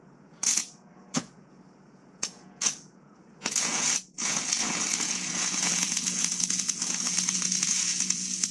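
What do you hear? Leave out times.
Stick (arc) welding: a few short sharp pops.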